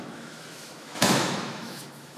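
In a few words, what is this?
sandbag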